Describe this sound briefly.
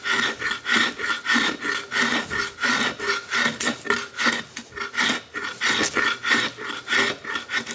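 Hand-forged draw knife, made from a leaf spring, shaving a log held in a vise.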